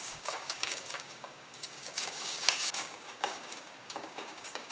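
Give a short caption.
Light clicks, scrapes and paper rustles of hands handling a small wooden box and slipping a strip of paper into the gap of its lid.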